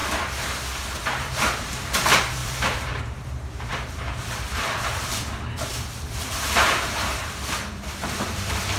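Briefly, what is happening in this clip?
Plastic grocery bags rustling and crinkling in irregular bursts as they are picked up and gathered by hand.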